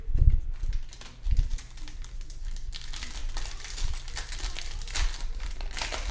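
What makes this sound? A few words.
card pack wrapper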